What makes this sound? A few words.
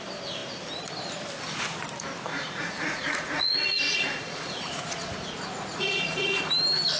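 cast net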